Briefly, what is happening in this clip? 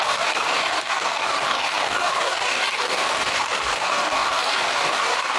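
Steady whirring rush of a LEGO train's electric motor, gearing and wheels running on plastic track, heard close from a camera riding on the train.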